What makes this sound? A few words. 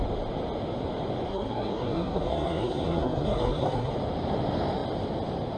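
ocean waves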